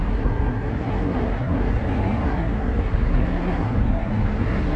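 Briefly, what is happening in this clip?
Steady rumble of travel along a city road: road and wind noise with a low steady hum throughout, and a little passing traffic.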